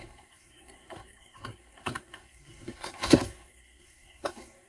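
Handling noise of wires and connectors being plugged back onto a CRT TV's chassis board: a scattered series of short clicks, knocks and rustles, the loudest about three seconds in.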